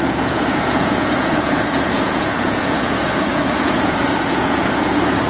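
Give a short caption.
Tracked rice combine harvester running steadily while cutting paddy.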